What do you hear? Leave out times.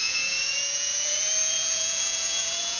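LEDF68-1A35 electric ducted fan running on a 4S 14.8 V battery.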